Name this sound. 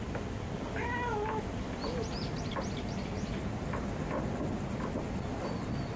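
cat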